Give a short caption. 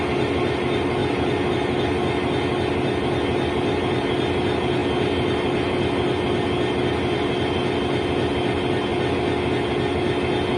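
EMD diesel locomotive (WDP4D, two-stroke V16) engine running steadily.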